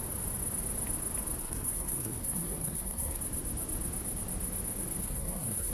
Haltern - Crickets at night
Crickets in a summer night.